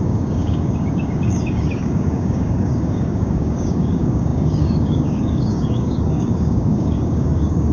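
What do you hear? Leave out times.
Many birds chirping and calling in short, overlapping notes from the reeds and trees along a lakeshore, over a steady low rumble.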